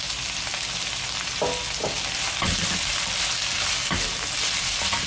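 Rehydrated dried eggplant strips and sliced green chili peppers sizzling in oil in a hot nonstick wok, stirred with a wooden spatula that knocks against the pan a few times.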